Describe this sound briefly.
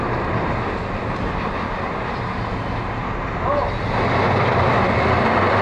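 Street traffic with a steady low hum.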